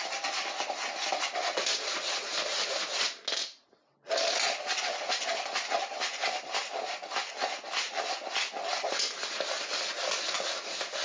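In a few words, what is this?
dice in cup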